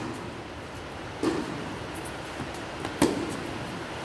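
Tennis rally: a racket strikes the ball right at the start, again about a second and a half later, and again sharply just after three seconds, each hit echoing in a large indoor hall.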